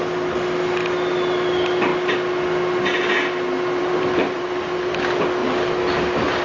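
Westinghouse R68 subway train pulling out of a station: a steady hum with one unchanging tone, growing a little louder, with scattered knocks and clatters as the cars get moving.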